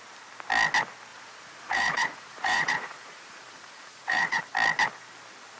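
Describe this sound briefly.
A toad calling in shallow water: about a dozen short, loud croaks, many in quick pairs, over a faint steady hum.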